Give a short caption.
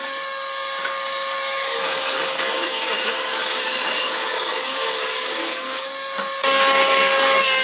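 Table saw ripping a thick rough-sawn slab lengthwise: a steady motor tone under the noise of the blade cutting, which breaks off and returns abruptly several times.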